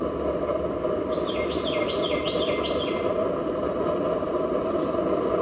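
Steady rushing noise from a vegetable-oil cook stove burning with its air turned up. About one and a half seconds in, a bird sings a quick run of roughly eight descending chirps, and a single chirp follows near the end.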